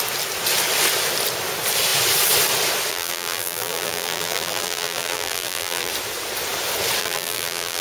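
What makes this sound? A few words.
sea waves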